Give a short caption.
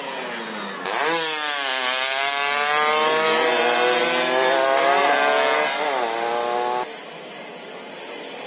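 Yamaha F1ZR two-stroke race motorcycles at full throttle, a high-pitched, buzzing engine note that dips at each gear change and climbs again. It comes in two loud runs.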